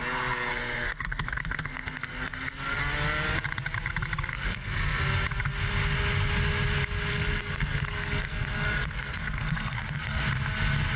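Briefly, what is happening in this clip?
125cc two-stroke kart engine at racing speed, heard from the driver's helmet: its pitch climbs along the straights and drops as the driver lifts for corners.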